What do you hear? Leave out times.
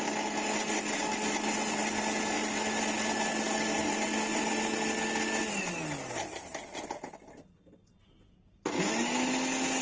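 Mixer grinder with a stainless steel jar grinding ginger and garlic into a paste.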